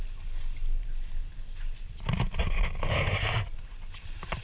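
Shallow water splashing as a person wades through an alligator pool and hauls an alligator through the water, loudest around the middle. Under it runs a low steady rumble, with a few sharp knocks.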